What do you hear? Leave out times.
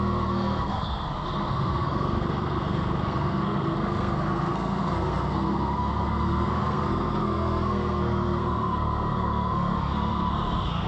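Go-kart motor running at speed, its pitch rising and falling again and again as the kart accelerates down the straights and slows for the corners.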